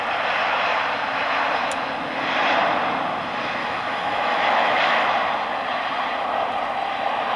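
Airbus A350-900's Rolls-Royce Trent XWB turbofan engines running at high power as the airliner rolls along the runway: a steady jet rush that swells twice and eases back.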